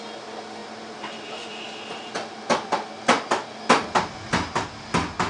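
A hammer tapping a steel punch set against a sewing-machine casting: about a dozen sharp metal strikes at roughly three a second. They start a little before halfway and stop near the end.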